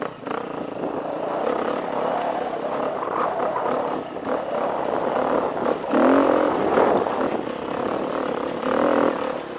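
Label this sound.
dirt bike engine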